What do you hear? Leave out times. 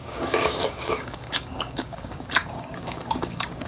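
Close-miked eating sounds: wet chewing and lip smacks with many small mouth clicks as two people eat pork steak and juicy watermelon.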